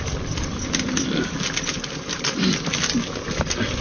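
Scattered light metallic clicks and clinks as spices are added to a cooking pot.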